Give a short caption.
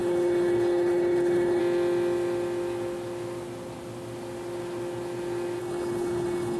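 Tibetan singing bowl sung by rubbing around its rim.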